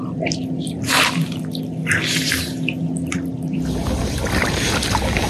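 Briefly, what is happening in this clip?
Light rain: scattered raindrops ticking and dripping close by, faint.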